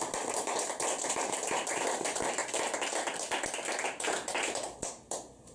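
Audience applauding after a poem, a dense run of clapping that starts almost at once and stops just before the end.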